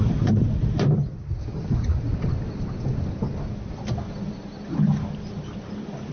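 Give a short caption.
Wind buffeting the microphone over a steady low hum from the boat's motor, with a few sharp clicks and knocks from fishing gear and the landing net being handled on the boat.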